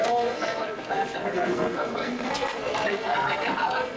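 Several people talking at once: overlapping, indistinct conversation with no single clear voice.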